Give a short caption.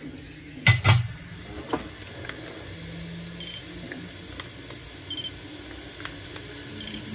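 Hot air gun blowing steadily while it heats the adhesive under a phone's back glass.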